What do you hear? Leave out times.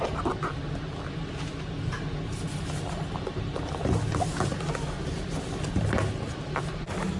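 Hands handling and turning a cardboard box.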